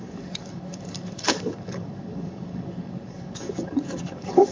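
Light rustling and scratching as hands put down a small plastic bag of parts and rummage in the pockets of a fabric tool bag, with a few soft clicks, the clearest about one and a half seconds in and just before the end.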